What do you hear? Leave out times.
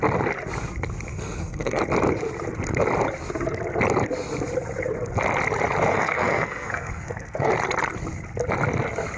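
Scuba regulator breathing underwater.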